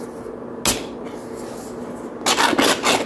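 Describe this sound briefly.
Round metal pipe-tobacco tin being opened by hand.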